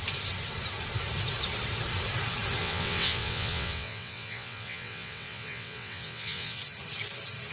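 Dry-grass savanna ambience: a soft even hiss over a low rumble, with a steady high-pitched insect drone that comes in about halfway through.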